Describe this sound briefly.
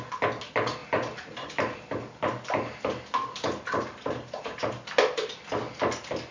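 Wooden stick stirring thickening cleaning gel in a plastic bucket.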